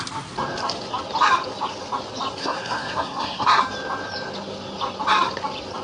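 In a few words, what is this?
chicken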